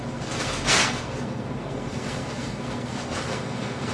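A person chewing a bite of iced twist pastry with the mouth closed: soft mouth sounds over a steady low room hum, with one short breathy hiss about a second in.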